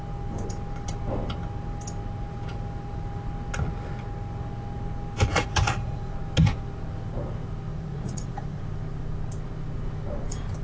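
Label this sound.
computer keyboard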